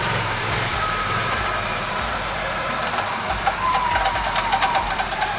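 Quad ATV engine running, its whining pitch wavering and sliding, with a run of rapid sharp clicks and rattles in the second half.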